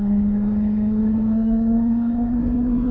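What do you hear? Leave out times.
Porsche Boxster's flat-six engine under hard acceleration, its note climbing slowly through a long gear.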